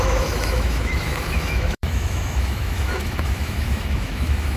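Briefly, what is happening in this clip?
Steady, gusty low rumble of wind on the microphone.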